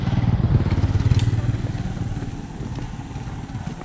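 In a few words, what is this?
motorcycle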